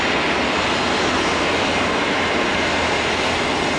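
Boeing 737 freighter's twin turbofan engines running at taxi power close by: a steady, loud jet hiss.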